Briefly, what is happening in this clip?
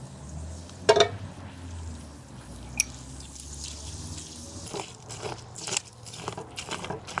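Pomegranate seeds tumbling from a pan into a plastic colander.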